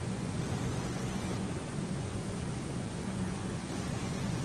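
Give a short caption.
Water flowing through a flow-meter test rig's pipes at about 57 cubic metres an hour, a steady rushing noise with a low hum underneath.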